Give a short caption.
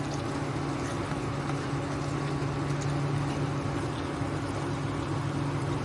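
A spatula stirring a watery curry of prawns, potatoes and cluster beans in a nonstick kadai, the liquid sloshing, over a steady low hum.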